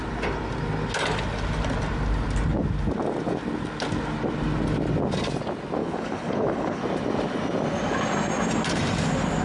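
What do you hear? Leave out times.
Heavy diesel machinery running steadily with a deep rumble, with several sharp metallic knocks and clanks.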